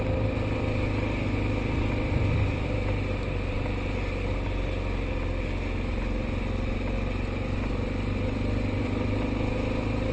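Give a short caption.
Motorcycle engine running steadily while riding at low speed.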